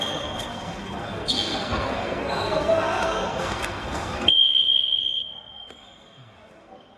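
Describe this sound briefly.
Ambience of an indoor basketball game in a large echoing hall: players' voices and a basketball bouncing on the hardwood court.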